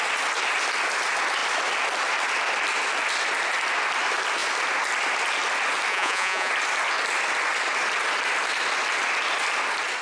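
Audience applauding steadily, with dense clapping that holds at an even level and fades out quickly near the end.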